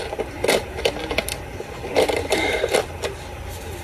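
Small plastic toy packaging being handled and opened by hand: a handful of short clicks and crackles, the clearest about a second in, just after two seconds and near three seconds.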